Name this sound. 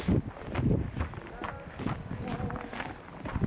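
footsteps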